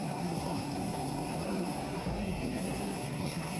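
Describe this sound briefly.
Steady jet aircraft noise.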